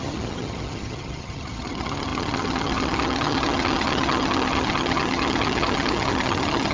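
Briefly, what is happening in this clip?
Iveco 8280.42 V8 diesel engine idling steadily.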